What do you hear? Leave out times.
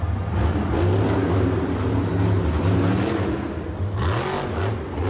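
El Toro Loco monster truck's supercharged V8 engine revving hard over and over, its pitch climbing and falling many times as the truck drives the run.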